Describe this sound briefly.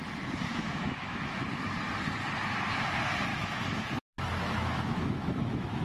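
Wind buffeting the microphone with a low gusty rumble, under a steady hiss of road traffic that swells and fades as vehicles pass.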